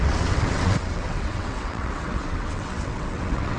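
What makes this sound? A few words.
vehicle engine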